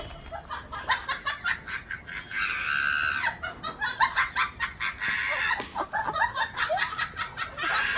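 Chickens clucking and squawking: a stream of short, rapid clucks, with louder drawn-out squawks about three seconds in and again near the end.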